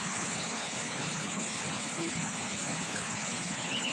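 Steady rush of running water, even and unbroken, with a few faint bird chirps about three and a half seconds in.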